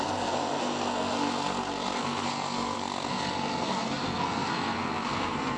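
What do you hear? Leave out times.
Several box-stock Briggs & Stratton Animal single-cylinder four-stroke kart engines racing at once, a steady overlapping engine drone that rises and falls slightly as the karts pass.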